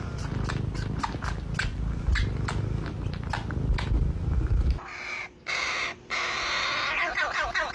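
Fledgling crow calling harshly to be fed, its begging calls coming in a fast run near the end. Before it, about the first half holds a low rumble with evenly spaced clicks.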